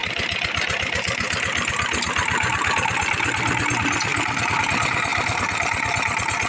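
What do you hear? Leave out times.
Small stationary diesel engine with a heavy flywheel running steadily under load, belt-driving a sugarcane crusher, with a rapid, even thudding beat.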